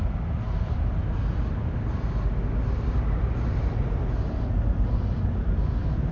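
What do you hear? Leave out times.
Steady low engine rumble.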